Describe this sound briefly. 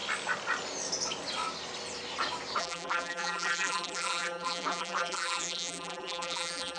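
Hens clucking and giving short chirps as they feed, with many quick sharp taps of beaks pecking at food on concrete.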